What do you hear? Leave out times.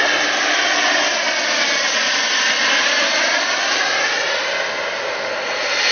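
Radio-controlled turbine model helicopter in flight: a steady, high turbine whine over a broad rushing noise.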